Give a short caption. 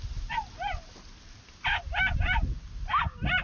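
Young podenco hounds giving tongue while chasing a rabbit through the brush.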